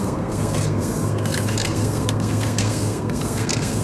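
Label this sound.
hiss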